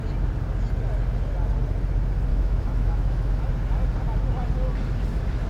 Gushan, Kaohsiung - Port next to the park